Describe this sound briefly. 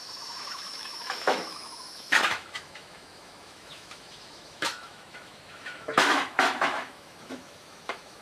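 Irregular knocks, taps and short scrapes of manual building work.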